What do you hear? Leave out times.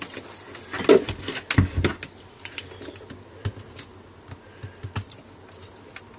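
Handling noises of a battery pack and hand tools on a workbench.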